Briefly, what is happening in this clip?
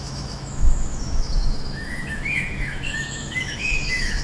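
Birds chirping in the background.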